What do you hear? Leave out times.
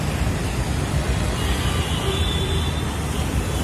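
Steady rumble of city road traffic with vehicle horns honking.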